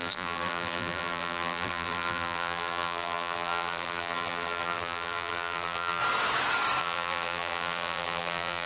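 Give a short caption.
1998 Cadillac DeVille limousine's 4.6-litre Northstar V8 idling steadily, under a dense background noise, with a few sharp clicks.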